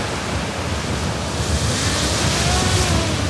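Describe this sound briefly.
Surf breaking and wind buffeting the microphone.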